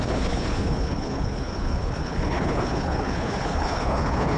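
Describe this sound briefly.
Road traffic on the Rainbow Bridge: a steady rumble and hiss.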